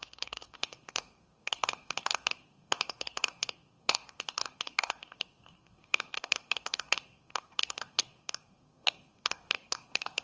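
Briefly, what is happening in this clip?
Fingernails tapping, scratching and clicking on a small blue metal tin and its lid, close-miked, in quick clusters of sharp taps with short pauses between.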